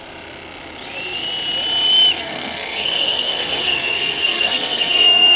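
Steam whistle on a radio-controlled model steam trawler blowing two blasts of one high steady note. The first starts about a second in and lasts about a second, rising a little in pitch as it comes on. The second is longer, about two and a half seconds.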